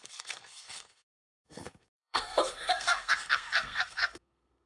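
A person laughing hard: a quick run of short laughs lasting about two seconds, then cutting off abruptly.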